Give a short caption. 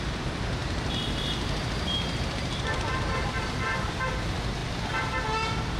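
Heavy traffic at a standstill: a steady rumble of idling engines, with car and motorbike horns honking again and again.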